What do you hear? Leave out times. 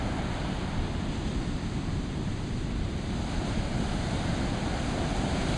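Ocean surf breaking and washing ashore.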